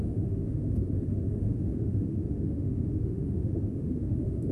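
Muffled, low rumble of swimming-pool water churning, heard underwater around a swimmer; it cuts off suddenly near the end.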